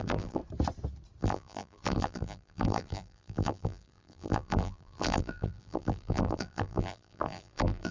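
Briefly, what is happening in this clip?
A kitchen knife slicing a carrot into thin strips on a thick round wooden chopping board.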